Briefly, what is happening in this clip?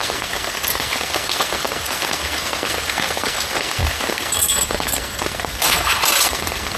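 Heavy rain falling steadily on a camp tarp and the forest leaves.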